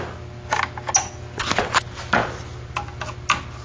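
Light, irregular clicks and taps, about a dozen, from a pen-style voltage tester and fingers working against the wiring in an oil boiler's control box, over a faint steady low hum.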